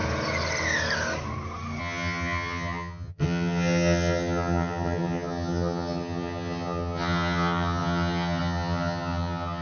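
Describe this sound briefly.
Drag racing car engine revving hard at high rpm, its pitch rising and falling, with tyre squeal.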